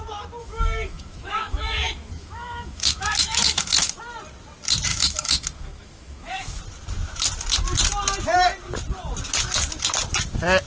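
Airsoft guns firing in four short rapid bursts of sharp cracks, several shots in each burst, with voices calling in the background.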